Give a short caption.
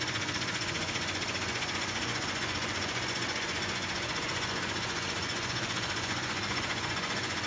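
Keestar LoopSEW65 automatic FIBC loop-attaching sewing machine running at speed, a dense rapid mechanical clatter as its needle stitches a polypropylene webbing loop onto woven big-bag fabric.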